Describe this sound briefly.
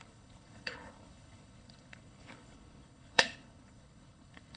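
Hot broth being ladled with a metal ladle, quietly, over a faint sizzling haze.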